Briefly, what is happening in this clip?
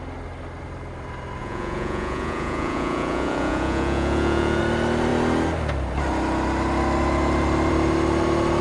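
Honda ST1300 Pan European's V4 engine heard from a microphone under the seat, pulling hard as the motorcycle accelerates up through the gears.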